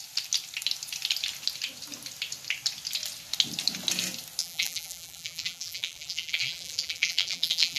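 Sliced onions and curry leaves frying in hot coconut oil in a wok: a steady sizzle full of small, quick pops and crackles.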